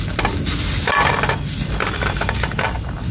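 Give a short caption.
Candied petha pieces being picked off a metal mesh rack and dropped onto a steel plate.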